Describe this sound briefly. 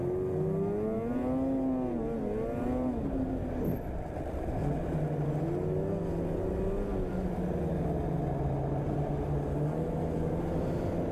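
Polaris snowmobile engine running as the sled rides along.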